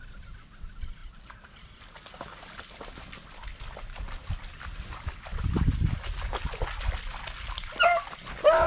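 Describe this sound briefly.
Hunting beagles giving voice on a rabbit chase.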